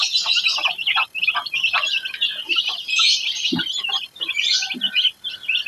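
A brood of about thirty young kampung (Indonesian native) chicks cheeping continuously, many high peeps overlapping while they feed, with scattered light ticks of beaks pecking mash from plastic feed trays.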